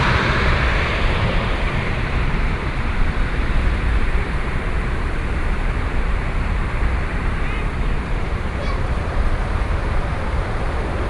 中山區大佳里, Taipei City - Aircraft flying through
Aircraft flying through, Traffic Sound, Binaural recordings, Zoom H4n+ Soundman OKM II